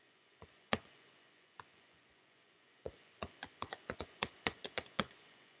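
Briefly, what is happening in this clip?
Keystrokes on a computer keyboard, typing in short bursts with pauses between them.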